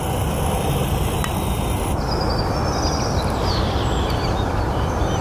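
Open-country ambience: steady low wind noise on the microphone, with faint bird chirps in the second half and a single sharp click about a second in.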